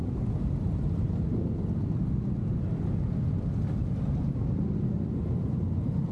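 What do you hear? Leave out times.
Motorcycle engines of a large group running at low speed as the column rides off, a steady low rumble.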